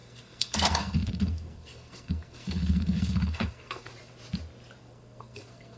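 Light clicks and crinkles of a small foil-packed digestive pill being handled and opened, with two bursts of low rumbling thumps, about half a second in and about two and a half seconds in.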